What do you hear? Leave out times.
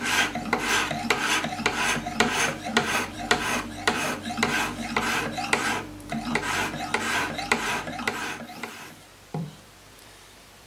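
A whetstone on the guide rod of a fixed-angle knife-sharpening jig, rubbed back and forth along the edge of an N690 stainless steel blade wetted with WD-40 oil.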